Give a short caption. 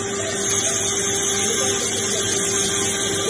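Stick-welding arc crackling and sizzling steadily as the electrode burns, with a steady hum underneath.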